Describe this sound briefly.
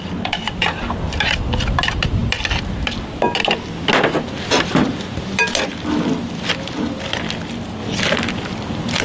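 Salad tongs clicking and tapping irregularly against a glass bowl as a romaine salad is tossed with its dressing.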